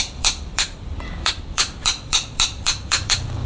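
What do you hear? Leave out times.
A small hammer tapping a screwdriver, used as a chisel, into the base of a bonsai trunk to split and score the wood.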